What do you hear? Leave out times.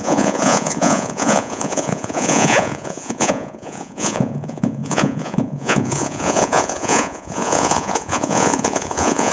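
Slime being mixed and worked by hand or tool.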